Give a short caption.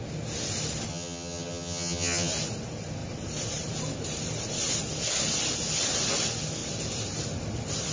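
A plastic garbage bag being handled.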